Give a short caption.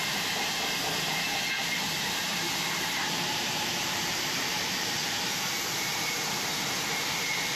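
Large vertical sawmill bandsaw running and ripping a thick wooden slab: a loud, steady hiss of the blade through the wood, with a faint high whine that comes and goes.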